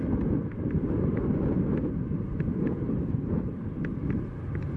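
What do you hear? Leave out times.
Twin-engine business jet climbing out after takeoff, its engines giving a steady low rumble, mixed with wind buffeting the microphone.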